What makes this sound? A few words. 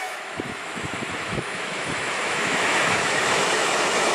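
train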